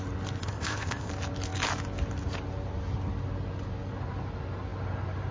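Foil wrapper of a baseball card pack crinkling and tearing open in the hands, with a sharp crackle about two seconds in, over a steady low hum.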